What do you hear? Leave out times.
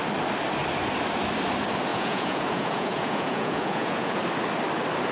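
Waves on a large lake washing in against a shore edged with ice and slush: a steady rush of surf that swells and eases slowly, with some wind.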